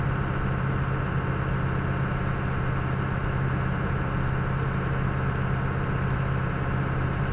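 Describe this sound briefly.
An old truck's engine and road noise heard inside the cab while it cruises steadily at about 90 km/h. It is a constant, loud low hum that does not change, picked up by the dash cam's built-in microphone.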